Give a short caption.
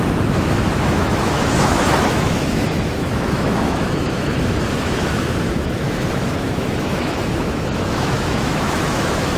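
Rough ocean surf breaking over coastal rocks.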